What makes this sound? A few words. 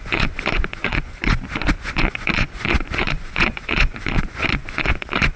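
footsteps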